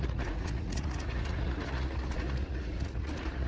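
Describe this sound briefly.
Mountain bike rolling down a dirt singletrack: a steady rush of tyre noise and wind on the microphone, with frequent rattles and clicks from the bike over roots and rocks.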